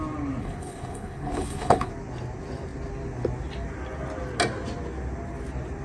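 A cow lowing once, an arching call about a second long, with fainter calls later on. A metal ladle clinks against the iron wok a few times.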